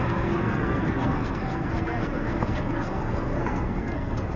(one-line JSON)
{"title": "Hamburg, Deutschland - Children playing in the park", "date": "2019-04-19 12:00:00", "description": "Grasbrookpark at 12AM. Children playing in a park, with the parents.", "latitude": "53.54", "longitude": "10.00", "altitude": "7", "timezone": "GMT+1"}